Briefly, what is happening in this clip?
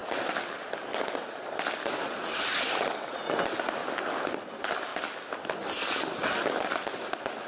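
Consumer fireworks going off: a rapid run of sharp bangs and crackles as shots rise and burst.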